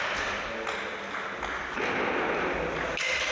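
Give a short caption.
Table tennis rally: a celluloid-type ball repeatedly struck by rubber-faced paddles and bouncing on the table, a quick irregular run of sharp clicks, with a few short high squeaks of shoes on the wooden floor.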